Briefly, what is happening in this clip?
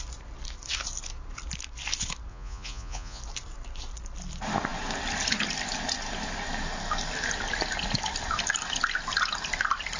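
Close crackling and rubbing of hands on skin.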